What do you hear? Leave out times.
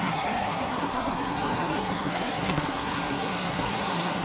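Ride-on miniature railway train running along its narrow-gauge track, heard from aboard the passenger cars: a steady rumble of wheels on rail.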